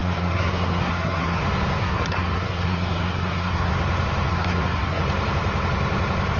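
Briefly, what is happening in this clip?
Truck engine idling steadily, a low even hum.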